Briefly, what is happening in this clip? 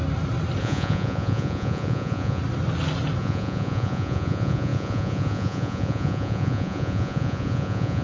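Malpua deep-frying in hot oil in an iron kadhai: steady sizzling over a low rumble.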